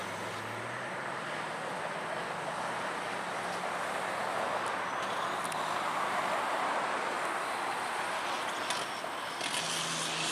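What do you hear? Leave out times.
Steady road traffic noise, a continuous hiss of passing vehicles.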